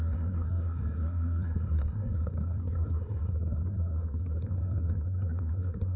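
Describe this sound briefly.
Mountain bike rolling along a paved road: a steady low rumble of wind buffeting the camera microphone, mixed with tyre noise.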